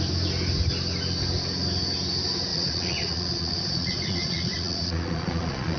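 Insects shrilling in one steady, high-pitched drone, which drops in level about five seconds in, over a low steady hum and a few faint chirps.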